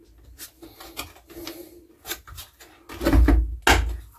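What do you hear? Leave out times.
Scattered knocks, clicks and rubbing from a petrol string trimmer being handled with its cover off.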